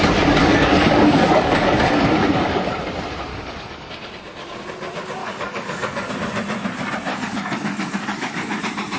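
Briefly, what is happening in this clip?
Model railway trains running on the track.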